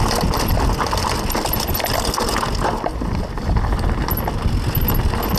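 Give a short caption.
Mountain bike descending a dirt and rocky trail: knobby tyres rolling over dirt and stones under a steady low rumble, with frequent clicks and rattles from the bike's chain and parts as it bounces over the rough ground.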